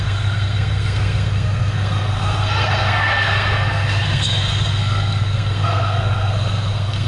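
Indoor badminton hall sound: a few sharp racket-on-shuttlecock hits from a doubles rally over a steady low hum, with distant players' voices swelling briefly about three seconds in.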